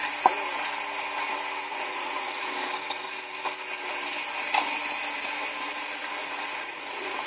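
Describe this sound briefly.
Kitchen faucet running steadily, water splashing onto wet hair and into a stainless-steel sink as hands rinse the hair, with a few small knocks.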